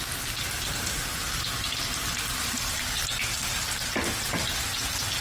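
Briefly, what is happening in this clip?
Coated enoki mushroom bundles deep-frying in hot oil in a steel wok.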